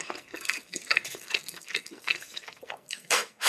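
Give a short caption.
Close-miked eating of crab and shrimp ramen.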